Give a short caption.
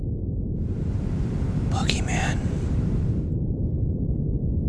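Dark, low ambient drone swelling in and growing steadily louder.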